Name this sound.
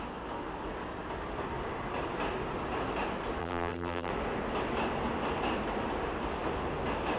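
subway train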